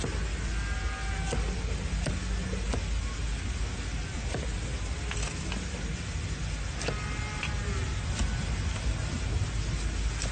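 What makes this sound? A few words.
hoof trimming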